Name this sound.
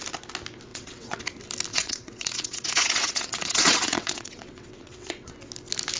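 foil wrapper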